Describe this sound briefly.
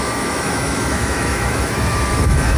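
Cordless electric dog clippers with a 9 blade running with a steady buzz as they are drawn against the grain through a beagle's flank coat.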